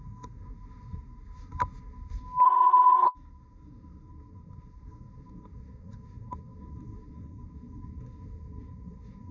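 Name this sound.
beep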